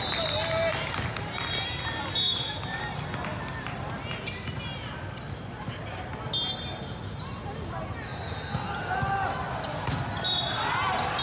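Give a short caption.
Echoing volleyball hall during a rally: many players and spectators shouting and calling, with sharp smacks of volleyballs being hit and bouncing on the court floors. Short high-pitched tones cut through now and then.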